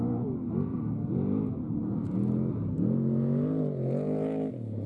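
Desert race truck's engine revving up and down repeatedly as it races past over rough dirt, its pitch rising and falling with the throttle.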